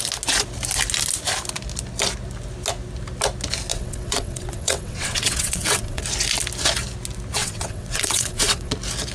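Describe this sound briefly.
Slime being kneaded and pressed by hand, making sticky crackles and pops.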